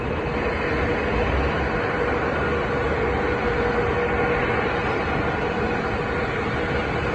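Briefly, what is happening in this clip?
Airbus A220-300's Pratt & Whitney PW1500G geared turbofan engines running at idle: a steady, even drone with a faint whine through it.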